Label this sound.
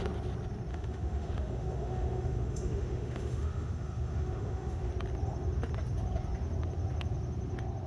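engine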